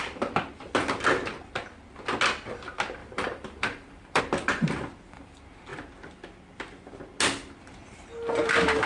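Hard plastic pieces of a VTech Toot-Toot Drivers Police Patrol Tower playset clicking and knocking as they are handled and pushed into place, in a string of short separate knocks, with one sharp knock about seven seconds in.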